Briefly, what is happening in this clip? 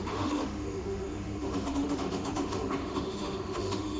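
Zebra ZXP Series 3 card printer going through its power-on initialization, checking the newly installed ribbon.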